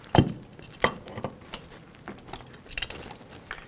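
Scattered light clicks and knocks of metal parts being handled as an M2 .50-caliber machine gun bolt is taken apart, with one louder knock about half a second in.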